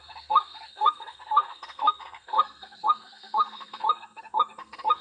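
White-breasted waterhen (ruak-ruak) calling, a repeated downward-sweeping croak about twice a second. A sharp click comes just before the end.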